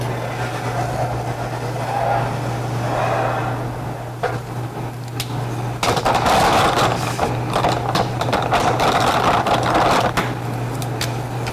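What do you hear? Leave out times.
Felt-tip markers stroking over paper in irregular bursts, over a steady low hum.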